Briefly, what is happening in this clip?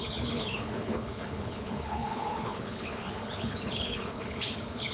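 Uruçu stingless bees buzzing steadily around the entrance of their wooden hive box. The busy flight traffic is a sign of a strong, active colony.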